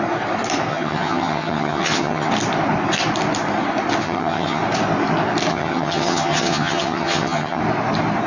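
Clear plastic packaging of a foam squishy toy crinkling in small scattered clicks as fingers poke and press the squishy through it, over a steady hiss.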